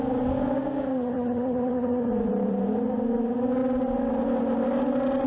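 7-inch FPV racing drone's motors and propellers whining steadily, the pitch sagging a little about two and a half seconds in and climbing back.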